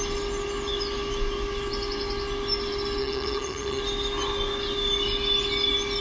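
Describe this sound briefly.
Birds chirping in short bursts, over a steady electrical-sounding hum.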